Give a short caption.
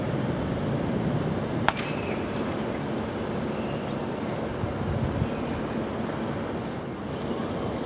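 Steady wind noise on the microphone.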